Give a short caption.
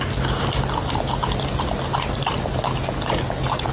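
A dog licking and lapping a blended banana-and-Korean-melon puree from a wooden bowl. It makes a continuous, uneven run of quick wet licks and tongue clicks against the bowl.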